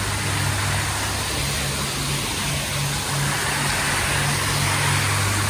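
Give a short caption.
Steady rushing of an artificial waterfall pouring into a pool, with a low steady hum underneath.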